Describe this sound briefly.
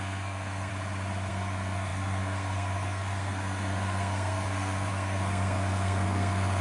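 Schlüter 1250 Special tractor's diesel engine running steadily under load while pulling a four-furrow plough through the soil, its note holding a constant pitch and growing steadily louder as the tractor comes closer.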